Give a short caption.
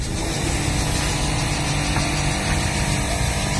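A steady low mechanical hum, from a motor or engine running.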